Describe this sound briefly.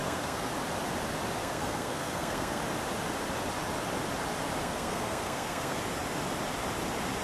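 Floodwater rushing through rapids and breaking against bridge piers: a steady wash of white-water noise from a river running high after a heavy rainstorm.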